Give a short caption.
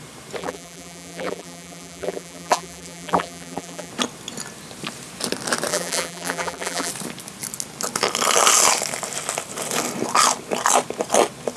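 Chewing and biting of deep-fried curry bread (karē pan).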